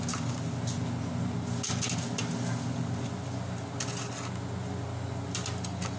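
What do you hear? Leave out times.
Hands folding sambusa pastry wrappers and setting the pastries on a glass tray: scattered soft clicks and taps over a steady low hum.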